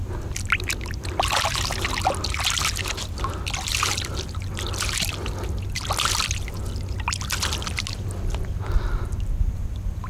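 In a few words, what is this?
water splashing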